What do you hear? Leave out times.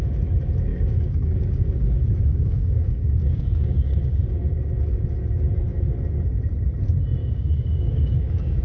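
Steady low rumble of a car driving through city traffic, its engine and tyre road noise heard from inside the cabin.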